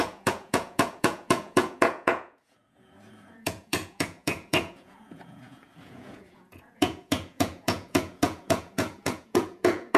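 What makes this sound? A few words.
hammer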